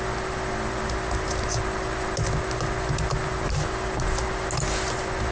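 Computer keyboard keystrokes, a dozen or so light clicks at uneven intervals, over a faint steady hum.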